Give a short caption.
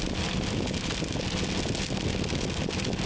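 Steady road and engine noise of a car driving at motorway speed, heard from inside the cabin, with a faint constant hum and rain on the car.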